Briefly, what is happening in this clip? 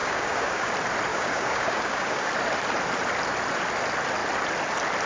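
Shallow river water rushing and rippling over rocks, a steady noise with no pauses.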